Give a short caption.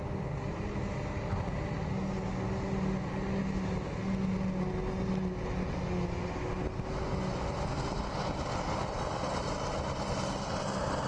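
Claas self-propelled forage harvester working flat out, chopping grass and blowing it into a trailer, mixed with the engine of the tractor drawing the trailer alongside.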